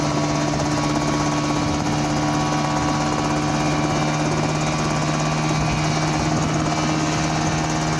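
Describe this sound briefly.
Homemade single-seat coaxial helicopter running, its engine driving both spinning rotors. It makes a steady mechanical drone with a strong low hum that holds an even pitch and level throughout.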